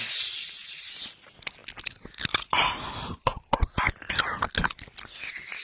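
Close-miked mouth sounds: about a second of breathy hissing, then a quick, irregular run of wet clicks and smacks of lips and tongue against the microphone.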